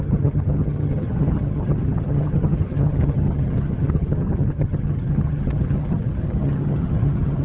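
Snowmobile engine running steadily under way, heard from on board, with wind buffeting the microphone.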